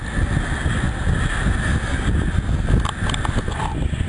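Wind rumbling on the microphone, with a steady hiss above it and a few sharp clicks about three seconds in.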